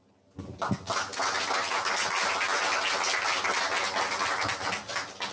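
Audience applauding, starting about half a second in and dying away near the end, with one sharper knock just after it begins.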